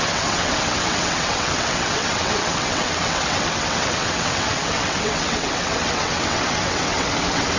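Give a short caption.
Steady rush of the World Trade Center Memorial South Pool waterfalls, water falling in sheets down the pool's walls into the basin: an even, unbroken hiss.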